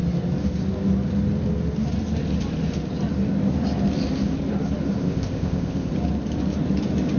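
Roslagsbanan X10p electric multiple unit running, heard from the passenger cabin: a steady rumble of wheels on rails under the hum of the electric traction motors, with a motor tone rising slightly in pitch near the start as the train picks up speed. A few faint clicks of the wheels over rail joints and points.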